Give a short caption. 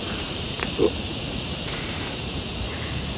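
Steady high-pitched chorus of insects with the faint crackle of a small paperbark-tinder fire catching in a stone ring.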